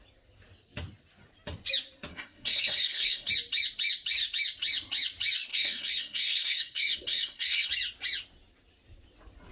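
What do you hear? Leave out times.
Indian ringneck parakeet squawking and chirping in short harsh calls, with some wing flapping.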